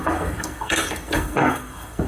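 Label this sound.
metal parts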